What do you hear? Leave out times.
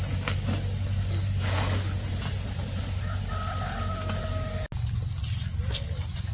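Insects singing in a steady high-pitched drone, a constant chorus in two high pitches with no pauses.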